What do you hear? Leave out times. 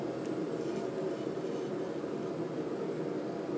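Hand hammer striking red-hot rebar blade steel on an anvil.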